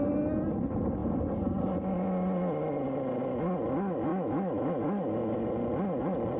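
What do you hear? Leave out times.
Traxxas Jato 3.3's small two-stroke nitro engine running.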